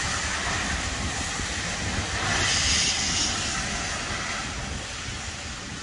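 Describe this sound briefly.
LMS Black 5 steam locomotive 45212 hissing steam loudly. The hiss surges suddenly several times and eases off between surges.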